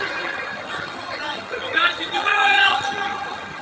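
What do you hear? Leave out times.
Outdoor football match sound: players' and spectators' voices calling across the pitch, with ball kicks.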